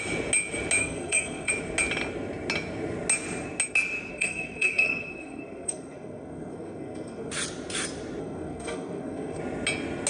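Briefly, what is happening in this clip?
Blacksmith's hand hammer striking steel on an anvil in quick runs of blows with short pauses between them, each strike ringing.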